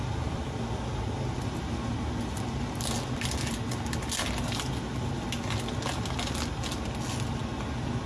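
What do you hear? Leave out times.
Foil-paper wrapper of a wheel of brie crinkling as it is peeled open.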